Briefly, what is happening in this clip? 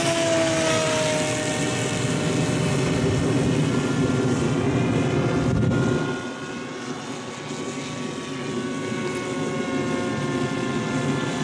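Small electric RC plane in flight: the Bixler 2's motor and propeller whine steadily, the pitch sliding down and up as the throttle changes.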